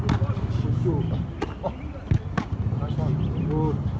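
Several sharp thuds of a football being kicked and caught, the loudest right at the start and again a little over two seconds in, with quieter knocks between.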